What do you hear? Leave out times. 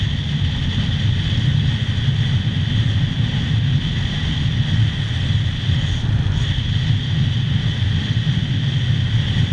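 Stock Yamaha R6 inline-four motorcycle cruising at a steady speed, heard from a helmet-mounted camera: a constant rush of wind over the engine, with a steady high whine and no changes in revs.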